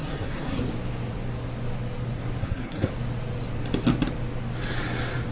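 A few small, light clicks from fingers handling a tiny knife screw and tools, about halfway through and again a little later. They sit over a steady low hum, with a soft hiss at the start and near the end.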